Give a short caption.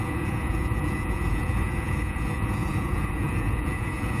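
Jet boat running at speed on open water: a loud, steady rush of engine, water and wind, heavy in the low end, with a thin steady whine above it.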